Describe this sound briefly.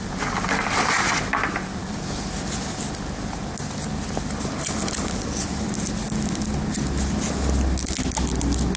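Foil wrapper of a Kinder Surprise chocolate egg crinkling and tearing as it is peeled off by hand, in irregular rustles.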